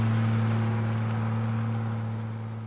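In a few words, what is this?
electrical hum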